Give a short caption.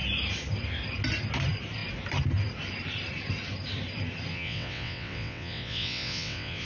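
Knife and metal cake server cutting through a baked potato roll in a metal baking tray.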